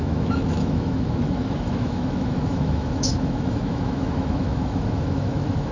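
Steady engine and road noise heard from inside a moving car, a low, even drone. A single brief high click sounds about two and a half seconds in.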